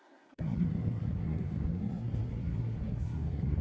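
An engine hum with a low rumbling noise, cutting in abruptly about half a second in and then running steadily.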